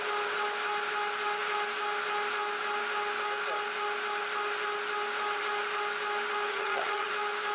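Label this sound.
CNC router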